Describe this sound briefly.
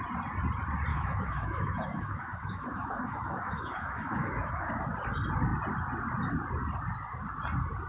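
Insects droning steadily with one high-pitched tone, over a low outdoor rumble.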